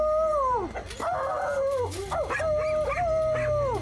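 Dog howling in two long drawn-out notes, the first falling off at its end, with a few short yips and barks between them.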